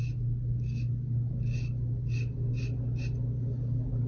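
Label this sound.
safety razor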